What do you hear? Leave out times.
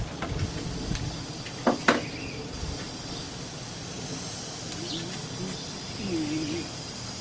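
Steady high insect chirring in the background.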